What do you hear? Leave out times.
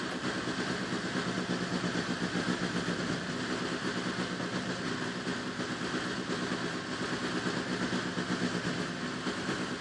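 Volkswagen Golf Mk2 rally car's engine idling steadily, with no revving.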